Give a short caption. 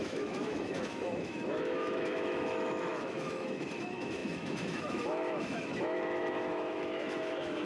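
Train horn blowing chords in blasts over the steady rumble and clickety-clack of the passenger cars on the rails. The blasts run long, long, short, long.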